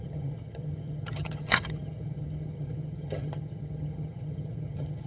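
A vehicle engine idling steadily, with one faint click about two seconds in.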